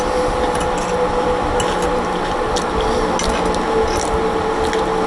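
Metal fork clinking and scraping on a ceramic plate a few times, the loudest right at the start, over a steady background hum.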